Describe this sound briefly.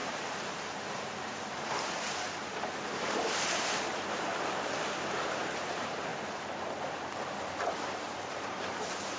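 Ocean swell washing and splashing against sea rocks around a small open boat, with wind on the microphone.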